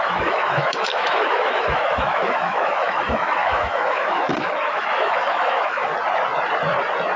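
A mountain stream rushing steadily over gravel, with clicks of gear being handled: two light ones about half a second in and a sharp knock about four seconds in.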